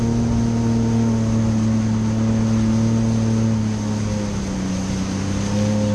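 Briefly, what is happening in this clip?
Jet ski engine running steadily at cruising speed.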